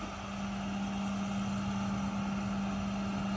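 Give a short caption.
International 7400 truck's diesel engine running steadily, driving the crane's hydraulics as the Elliott sign-crane boom is lowered and stowed.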